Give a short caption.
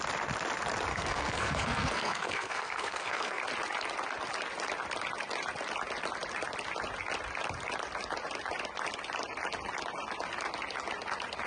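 A large crowd applauding steadily for a coffin.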